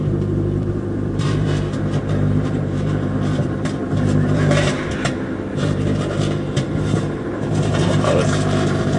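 Microwave oven running with a steady hum. From about a second in come irregular crackles and snaps as the carbon fibre inside arcs and sparks.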